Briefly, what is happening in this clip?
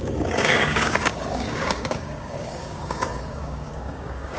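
Skateboard wheels rolling over rough asphalt, with several sharp knocks of the board.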